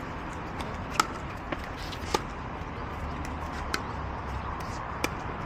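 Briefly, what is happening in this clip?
Pickleball paddles hitting the hard plastic ball: about ten sharp pocks at irregular intervals, some louder and closer, others fainter from neighbouring courts. A steady low rumble of outdoor background noise lies underneath.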